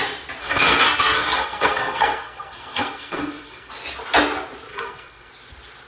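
Dishes and utensils being handled at a kitchen counter: an irregular series of knocks and clatter, loudest about half a second in.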